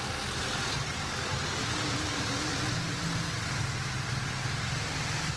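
An engine idling steadily, a constant low hum under a broad hiss.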